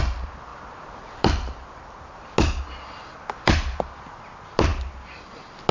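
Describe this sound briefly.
Hultafors hunting axe, a small 1.2 kg axe, chopping into a small tree trunk.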